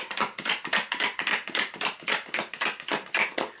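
A deck of tarot cards being shuffled by hand: a fast, even run of light card flicks, about eight a second.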